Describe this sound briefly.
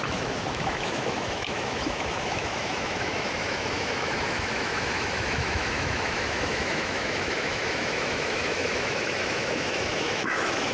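River current running around an inflatable boat drifting downstream: a steady hiss of moving water, with a few brief sharp sounds.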